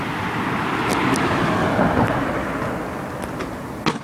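Kick scooter wheels rumbling over concrete paving slabs, with a single sharp clack about four seconds in.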